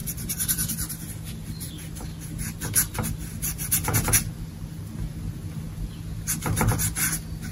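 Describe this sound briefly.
Paintbrush scrubbing oil paint onto a painting board in faint, scratchy strokes that come in short clusters, over a low steady hum.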